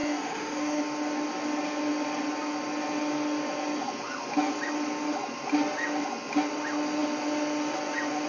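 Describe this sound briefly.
New Hermes Vanguard 4000 engraving machine running a job, its spinning diamond drag bit cutting into an anodized aluminum plate.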